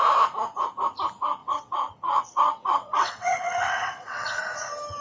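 A bird calling loudly: a fast run of about a dozen short notes, roughly four a second, then a long drawn-out call that slowly falls in pitch and fades near the end.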